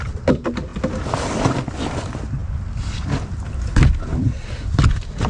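Knocks and thuds on the hull of a small boat as a person shifts and stands up in it, the sharpest about half a second, four and five seconds in, over a steady low rumble.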